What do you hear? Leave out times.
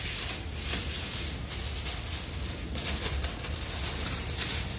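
Hungry stray cats meowing now and then as they wait to be fed, over a continual crinkly rustle and a low steady hum.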